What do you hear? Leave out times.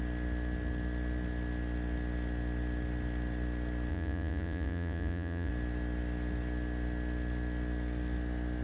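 Harbor Freight Storm Cat 900-watt generator's 63cc two-stroke engine running steadily under an electrical load.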